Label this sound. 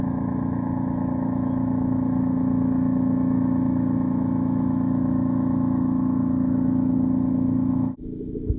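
underwater camera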